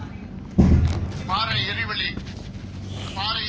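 Speech in short phrases, with a low thud about half a second in.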